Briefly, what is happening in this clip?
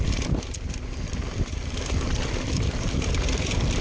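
Mountain bike descending a dry dirt trail at speed: tyre rumble on the dirt and wind buffeting the camera microphone.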